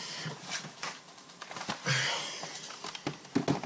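Trading cards being handled on a desk: soft rustling, a louder rustle about two seconds in, and a few light clicks near the end.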